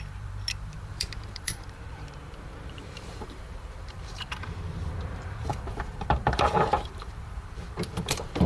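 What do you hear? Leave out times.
Pneumatic air ratchet running in short bursts.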